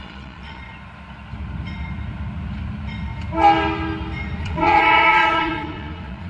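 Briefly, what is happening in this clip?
Norfolk Southern diesel locomotive sounding its multi-note horn in five blasts.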